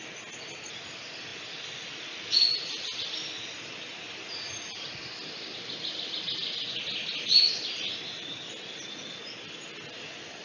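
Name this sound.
bird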